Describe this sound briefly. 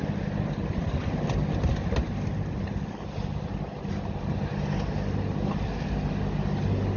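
Boat engine running steadily under way, with wind and water rushing past.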